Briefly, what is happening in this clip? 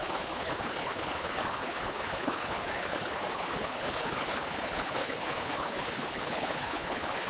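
Mountain creek babbling steadily over granite boulders in small cascades.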